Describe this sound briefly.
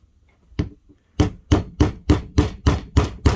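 A plastic-faced mallet taps a steel punch, driving the small gas tube pin through an AR-15 gas block.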